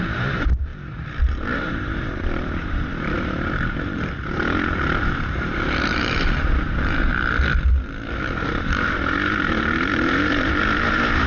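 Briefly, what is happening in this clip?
Motocross dirt bike engine revving up and falling back again and again as the rider accelerates and shifts around a dirt track, heard from a helmet-mounted camera, with sharp knocks as the bike hits bumps and lands.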